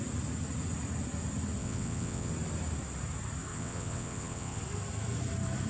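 Steady outdoor background drone: a low rumble under a constant high-pitched hiss, with no distinct events.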